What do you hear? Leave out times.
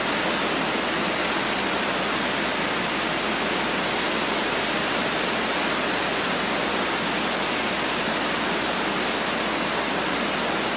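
Steady rainfall: an even, unbroken hiss of rain with no thunder and no single drop hits standing out.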